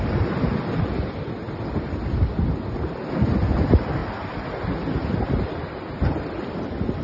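Rushing whitewater of a fast mountain river around an inflatable raft, a steady roar, with wind gusting on the phone's microphone.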